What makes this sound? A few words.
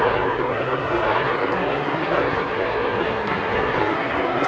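jet airliner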